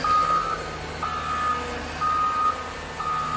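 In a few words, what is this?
reversing alarm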